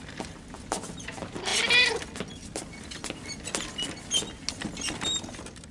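A hairless Sphynx cat meowing once, about one and a half seconds in, among faint clicks and knocks.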